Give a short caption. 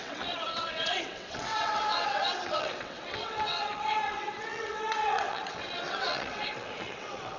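Men shouting several drawn-out calls during a kickboxing bout, mixed with a few dull thuds of kicks and knees landing.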